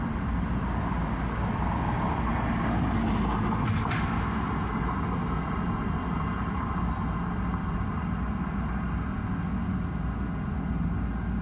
SBG, Carrer Vell - Noche
Un motor en un sótano y el tráfico atravesando el pueblo. Los coches hacen saltar a su paso las rejas del alcantarillado.